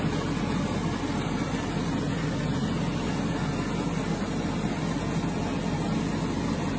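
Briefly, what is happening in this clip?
Cosmo 5MU30 under-cabinet range hood's blower fan running steadily: an even rush of air with a low hum under it.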